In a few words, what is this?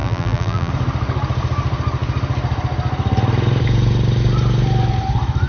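engine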